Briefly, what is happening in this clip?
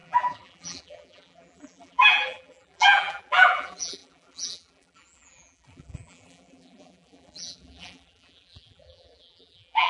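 Dogs barking in short bursts.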